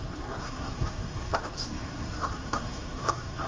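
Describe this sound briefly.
Pen writing on paper: a run of short, faint scratching strokes.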